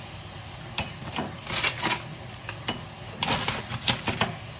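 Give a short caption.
Close handling sounds.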